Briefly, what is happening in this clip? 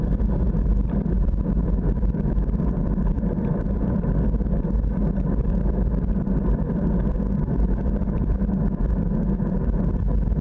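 Steady wind and road noise picked up by a camera mounted on a moving bicycle: a constant, muffled rumble.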